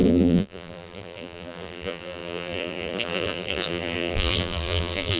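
Wind buffeting the camera microphone, a loud low rumble that cuts off abruptly under half a second in. After it, only faint rustling with scattered soft clicks.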